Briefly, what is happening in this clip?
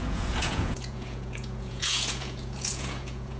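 Crinkling and crunching handling sounds, like plastic packaging being handled, broken up by sharp clicks.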